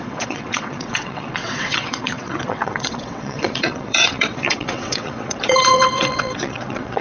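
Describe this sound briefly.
Close-miked eating of crispy papdi chaat: crunching and chewing, with many short clicks and scrapes of spoons on metal plates.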